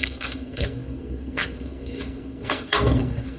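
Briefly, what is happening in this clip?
A fork repeatedly jabbing into a raw steak on a wooden cutting board: irregular sharp taps and clicks as the tines go through the meat and strike the board.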